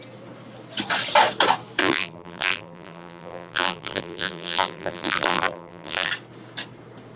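A run of about a dozen short clatters and scrapes, uneven in spacing, as a window and a curtain hanging on a metal rod are handled.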